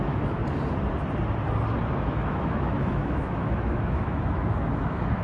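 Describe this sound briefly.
Steady rushing outdoor noise, even throughout with no distinct events.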